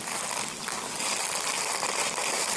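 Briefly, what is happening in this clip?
Fingertips rubbing and crinkling tissue paper: a faint, continuous crackly rustle, with a few brief pauses.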